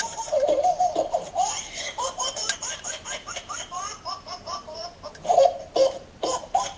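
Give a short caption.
High-pitched laughter in a run of quick, rhythmic bursts, played back through a tablet's speaker as the comic soundtrack of a clip.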